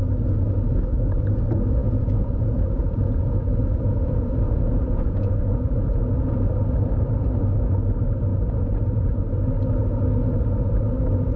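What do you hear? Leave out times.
Steady wind rumble on the microphone of a riding road cyclist's camera, with road and tyre noise underneath.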